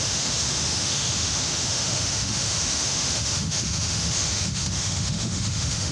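Airplane passing overhead: a loud, steady rushing roar with a hiss on top.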